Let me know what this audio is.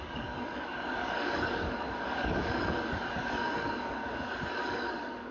Soundscapes > Urban
ratikka9 copy
traffic, tram, vehicle